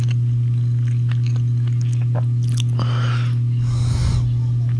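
Close-up chewing of a sandwich: soft, irregular mouth clicks and smacks, with a breathy rush about three seconds in, over a steady low hum.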